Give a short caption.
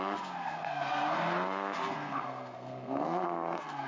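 A drifting car's engine revving up and down over and over as the throttle is worked through the slide, with tyres squealing and skidding on the asphalt.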